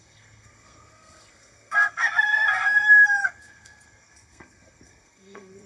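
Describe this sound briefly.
Domestic pigeons cooing in soft, low notes on and off.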